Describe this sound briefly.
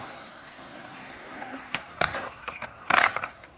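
Skateboards on a concrete skatepark: wheels rolling with a steady rumble, broken again and again by sharp clacks of boards popping, landing and clattering onto the concrete.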